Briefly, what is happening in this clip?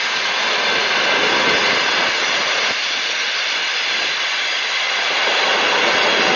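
Long passenger train passing close by.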